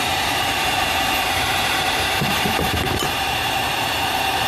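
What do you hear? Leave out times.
Electric heat gun blowing steadily.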